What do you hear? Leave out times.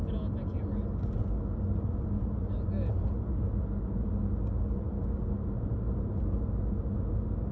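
Car engine running, heard from inside the cabin, its pitch holding fairly steady with no clear revving.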